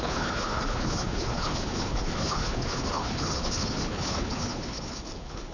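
Dry-erase marker writing on a small whiteboard: faint, irregular stroke-by-stroke scratching that stops about four and a half seconds in.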